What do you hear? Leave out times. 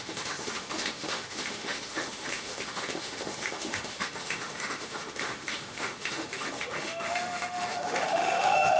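Audience clapping and cheering.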